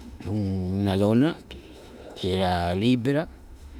Via Felice Cavallotti, Massa MS, Italia - Filippo
Filippo è siciliano. Sta seduto tutto il giorno su una panca accanto alla bottega di alimentari. Ha lavorato nel circo. Dopo varie peripezie è arrivato a Massa e ha trovato lavoro al mercato di Piazza Mercurio. Si è messo con una donna della borgata. Ora è rimasto solo, gli è morto anche il cane, ma ama la solitudine.